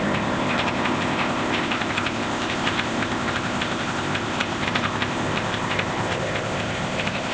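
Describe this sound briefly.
GM Series II 3800 V6 running in a mid-engine Pontiac Fiero, heard from under the car.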